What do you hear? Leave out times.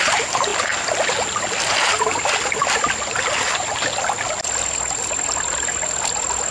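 Shallow stream trickling and rushing over pebbles.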